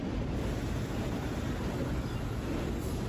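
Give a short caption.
Vintage R1-9 subway train rolling along an underground station platform: a steady low rumble of wheels and running gear, with a few wheel clicks over the rail joints.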